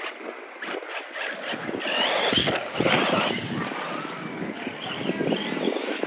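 Radio-controlled cars running on a track, their motors whining up and down in pitch with the throttle.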